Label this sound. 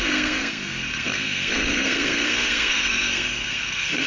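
dirt bike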